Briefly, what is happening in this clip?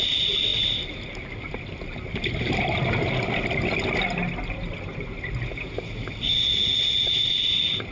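Underwater scuba regulator breathing.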